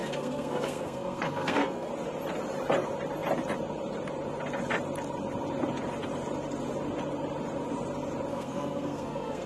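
JCB 3DX backhoe loader's diesel engine running steadily as the backhoe arm works, with several sharp knocks and clanks in the first half from the bucket and soil.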